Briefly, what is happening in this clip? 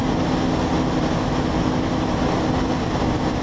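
Motorcycle engine running steadily at highway cruising speed under heavy wind rush on the microphone.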